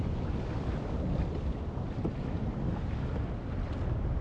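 Steady wind rumbling on the microphone over choppy open sea, with waves washing around a small fishing kayak.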